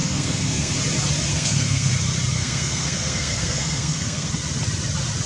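Steady low rumbling background noise with a fainter hiss above it.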